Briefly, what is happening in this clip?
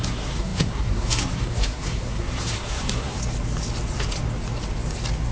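Baseball trading cards being flicked and slid past one another by hand as a stack is sorted through: soft, irregular clicks and rustles over a steady low hum.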